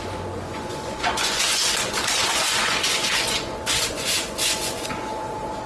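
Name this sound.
baking paper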